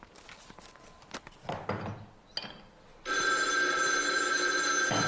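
An old desk telephone's bell ringing: a loud steady metallic ring that starts about three seconds in, with a sharp click near the end.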